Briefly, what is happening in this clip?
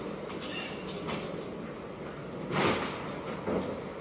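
Hand pallet jack pulling a loaded pallet of crates along a trailer floor, its wheels rumbling and rattling.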